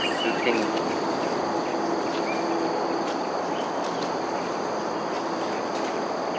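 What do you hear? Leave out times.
Dawn outdoor ambience: steady high-pitched insect chirring over a constant background hum, with a few short bird chirps.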